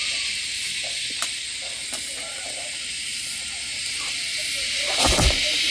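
Steady high hiss of insects in the countryside, with a few light clicks and a sharp double knock or snap about five seconds in.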